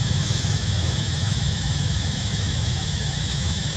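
Steady insect chorus, a constant high hiss with no breaks, over a low, even rumble.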